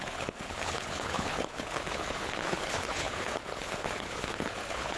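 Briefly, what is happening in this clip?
Heavy rain falling steadily, a dense hiss scattered with the ticks of individual drops striking close by.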